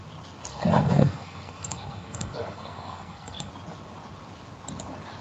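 A few faint, scattered computer mouse clicks. About half a second in there is one brief, louder muffled sound.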